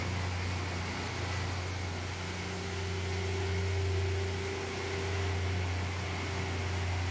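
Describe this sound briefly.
Loram rail grinding train at work: a steady deep diesel drone under the hissing grind of its rotating stones on the rails.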